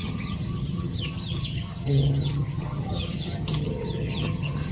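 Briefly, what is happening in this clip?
Roast chicken being torn apart by hand and chewed: many small sharp tearing and mouth clicks, with birds calling in the background.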